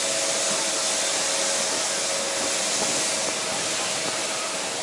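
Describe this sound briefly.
Steady rushing hiss of blown air with a faint steady whine under it, from machinery running by a parked airliner.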